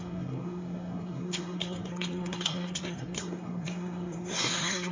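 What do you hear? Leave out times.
Mouth sounds of eating mango slices: chewing and smacking, with a fork and spoon clicking against the bowl now and then. A steady low hum runs underneath.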